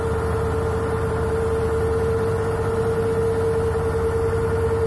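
Boat engine running steadily: a low, evenly pulsing rumble with a steady whine over it that fades near the end.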